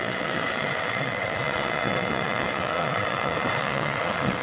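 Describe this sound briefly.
Case IH 380 CVT Magnum tractor's six-cylinder diesel engine running steadily under load while pulling a 24-row corn planter through the field, with a steady whine riding over the engine.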